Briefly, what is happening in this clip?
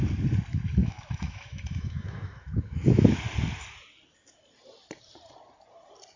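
Wind buffeting the phone's microphone in irregular gusts.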